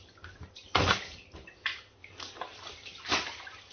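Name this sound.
wringing cloth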